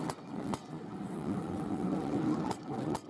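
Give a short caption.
A steam train passing close by.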